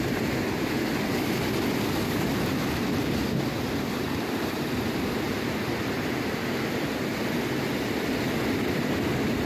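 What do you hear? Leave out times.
Mediterranean surf: small waves washing ashore and breaking around rocks, a steady rushing hiss that slowly swells and eases.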